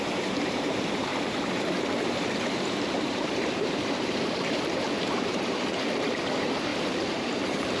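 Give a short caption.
River water flowing steadily over a shallow run, a continuous even rush.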